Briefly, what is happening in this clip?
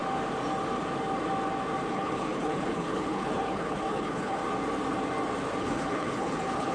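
Large lathe trepanning a deep bore through a steel shaft: a steady cutting noise with a constant whine over it, unchanging in rhythm.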